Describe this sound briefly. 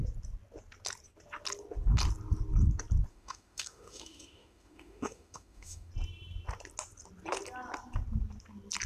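Close-miked chewing of soft steamed momos dipped in chutney: quick wet mouth clicks and smacks come throughout.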